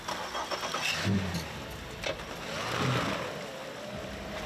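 Motor engine running and revving up twice, with rattling clicks and one sharp knock about two seconds in.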